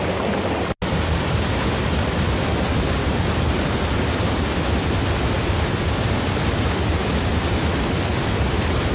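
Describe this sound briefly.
Mountain waterfalls and a torrent in a rocky gorge: a steady rush of falling water.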